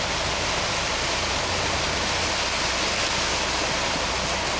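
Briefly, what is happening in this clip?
Concrete mixer truck discharging wet concrete down its chute onto a gravel bed, a steady rushing noise over the truck's low engine hum.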